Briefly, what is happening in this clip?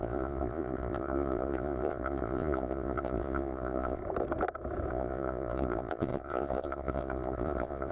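Mountain bike rolling fast down a rough dirt track: steady wind rush and tyre rumble on the handlebar-mounted camera, with frequent rattling clicks as the bike goes over bumps.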